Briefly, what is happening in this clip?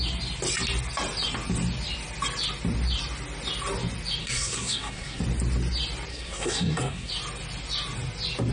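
Wooden spoon stirring tomato sauce in an aluminium pot, with scattered knocks and scrapes against the pot.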